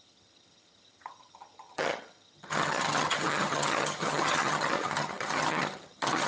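Hollow plastic eggs clattering and knocking against each other and the plastic bowl as a hand rummages through a bowlful of them. A few light clicks and one sharp click come first; the dense clatter starts about two and a half seconds in and runs, with one short break, until near the end.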